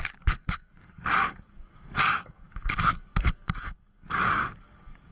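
Ski boots scraping on a gritty wooden deck: about four short scrapes roughly a second apart, with a few sharp clicks between them.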